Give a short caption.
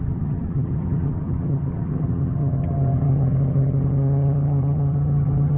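Mercedes A45 AMG's turbocharged 2.0-litre four-cylinder heard from inside the cabin at track speed, its note repeatedly climbing as it pulls through the gears.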